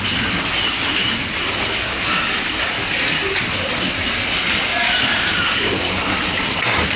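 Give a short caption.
Young pigs feeding side by side at a trough: steady wet munching and snuffling.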